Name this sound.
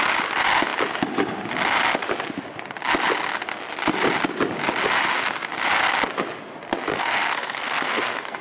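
fireworks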